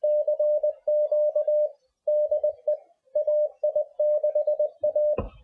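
Morse code: a steady mid-pitched beep keyed on and off in short and long elements, grouped into characters with short pauses between them, stopping just before a soft click near the end.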